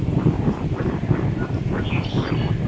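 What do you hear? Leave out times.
Distant rumble of a Falcon 9 rocket's nine Merlin engines climbing away: a steady low rumble shot through with irregular crackling.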